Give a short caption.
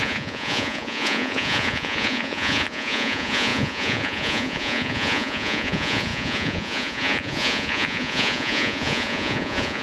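Mountain bike rolling over a rough dirt trail, with steady tyre noise and many quick rattles and clicks from the bike over bumps. Wind rushes on the microphone throughout.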